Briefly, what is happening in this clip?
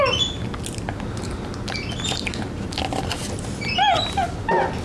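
Capuchin monkey chirping.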